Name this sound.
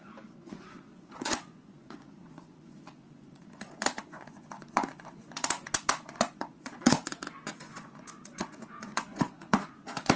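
paper bag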